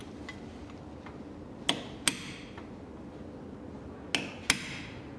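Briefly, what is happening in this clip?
Hammer striking a screwdriver held against the front drive-axle nut, staking the nut to lock it. About eleven sharp metal strikes, mostly in pairs, each with a short ring.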